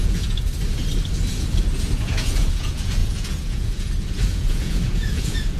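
Steel-wheeled coal cars of a freight train rolling past: a steady low rumble of wheels on rail, with scattered clicks and short high squeaks from the wheels and trucks.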